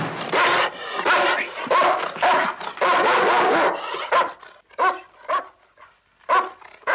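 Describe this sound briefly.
A dog barking repeatedly.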